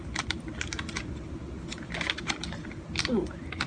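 Plastic blind-bag packaging being opened by hand: a string of crinkles, rustles and small sharp crackles, irregular and fairly quiet.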